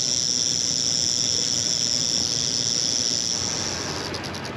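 Timber (canebrake) rattlesnake rattling its tail in a steady high buzz, a defensive warning. A little after four seconds in, the buzz slows into separate rapid clicks and fades.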